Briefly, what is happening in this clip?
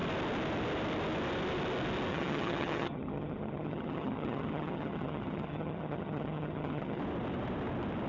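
Loud, overloaded rush of propeller, motor and wind noise picked up by a camera riding on a flying radio-controlled model airplane.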